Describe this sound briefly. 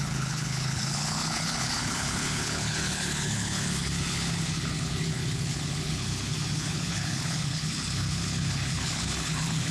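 Small ATV engines running steadily, growing louder as the quad bikes come closer.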